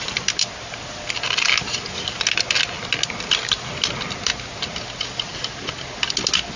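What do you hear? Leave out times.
Hard plastic parts of a transforming robot toy figure clicking and rattling as hands unpeg and shift its pieces. The clicks are scattered.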